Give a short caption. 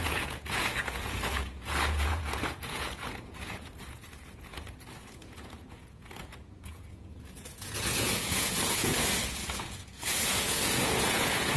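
Aluminium foil crinkling and crumpling as it is handled and pressed by hand around a cone-shaped form, in bursts.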